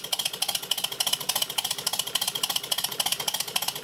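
Miniature steam locomotive chassis running on compressed air with its wheels turning free, giving rapid, even exhaust beats.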